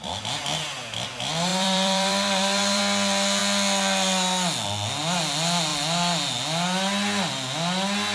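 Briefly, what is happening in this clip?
Chainsaw cutting into a dead tree trunk during a felling cut.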